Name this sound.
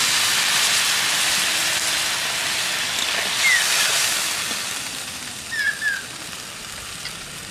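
frying oil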